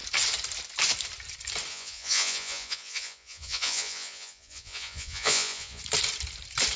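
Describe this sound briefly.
Irregular crackling and clicking, like something being crumpled or handled.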